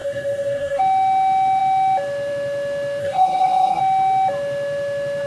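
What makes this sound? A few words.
crossing alarm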